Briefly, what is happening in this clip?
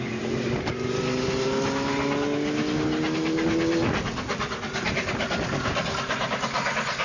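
A steam locomotive hauling a train of coaches past.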